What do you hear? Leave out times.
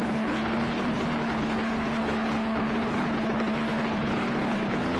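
Syma X5C quadcopter's small coreless motors and propellers whining loudly, picked up by its own onboard camera, the pitch wavering up and down as it flies.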